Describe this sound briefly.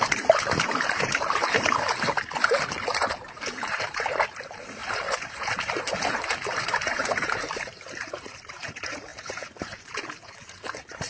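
Water running from a garden hose into a shallow plastic paddling pool.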